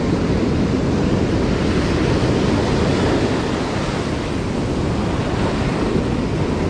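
Surf breaking and washing up over the sand, with wind buffeting the microphone.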